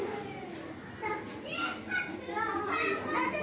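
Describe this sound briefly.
High-pitched voices talking and chattering, like children's.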